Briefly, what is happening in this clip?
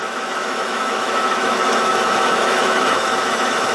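Small hobby metal lathe running under power, its motor and gearing whining steadily while the lathe tool takes a turning cut on the spinning metal workpiece.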